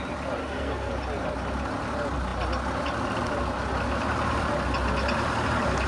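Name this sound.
bus engine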